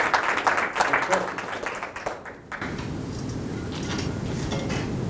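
A small audience applauding, the claps thinning out and stopping about two and a half seconds in. After that comes a steady low background hum.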